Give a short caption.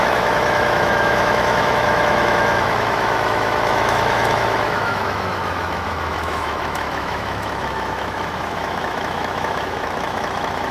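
Detroit Diesel Series 60 diesel engine of a 2002 MCI D4000 coach running under way, heard from inside at the rear of the bus.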